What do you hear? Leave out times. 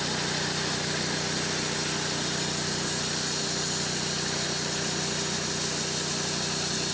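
Band sawmill running steadily under load as its band blade cuts a slab from a tulip poplar log.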